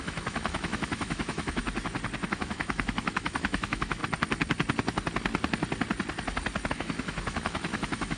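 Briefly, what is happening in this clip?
Helicopter rotor running, its blades beating in a fast, even chop that holds steady throughout.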